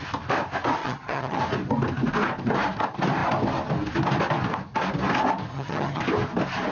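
Two plasterers' trowels flinging wet cement mortar onto a brick wall and scraping it across: a quick, uneven run of slaps and scrapes, several a second.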